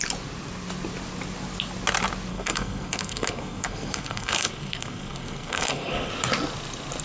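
Irregular sharp clicks and taps, about a dozen, the loudest about halfway through, from a plastic fork and a takeout food container being handled during eating.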